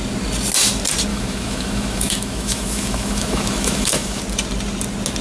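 Handheld single-hole punch clicking as it punches holes through orange cardstock, a few sharp snaps, the loudest two close together about half a second in.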